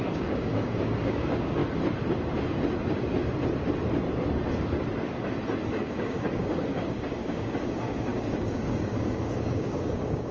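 Trailer-laden railroad flatcars rolling past at speed: a steady wheel-on-rail rumble with the clickety-clack of wheels over rail joints. It eases slightly near the end as the last car passes.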